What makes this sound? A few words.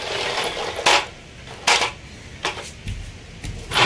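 RC toy truck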